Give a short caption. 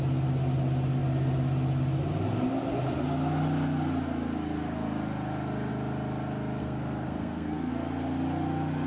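Junkyard 4.8 L LS V8 (LR4) running on an engine dyno, exhausting through long-tube headers and straight-through mufflers. It holds one steady speed.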